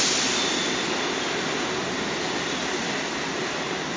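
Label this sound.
subway train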